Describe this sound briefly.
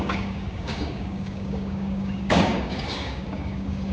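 Steady rumbling noise with a low hum around a huge pilaf cauldron, broken by a few scrapes and knocks of a long metal paddle working the rice in the pot.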